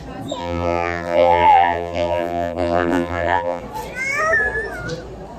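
A young child's high voice babbling and vocalizing without words, over the background chatter of a busy dining hall.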